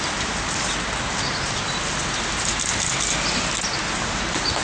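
Outdoor crowd and street background noise, steady and even, with a few short sharp clicks and knocks in the last couple of seconds and a brief dip in level just before the end.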